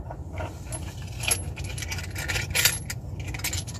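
Light metallic clinks and rattles of hand tools being handled, in a few short clusters, the loudest near the middle and toward the end.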